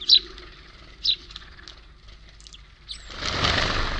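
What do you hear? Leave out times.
Small songbirds calling at a seed feeder: short, sharp high chirps.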